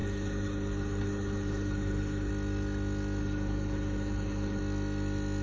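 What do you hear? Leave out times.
Gaggia Classic espresso machine's vibratory pump humming steadily as it forces hot water through the coffee puck, pulling an espresso shot into two glasses.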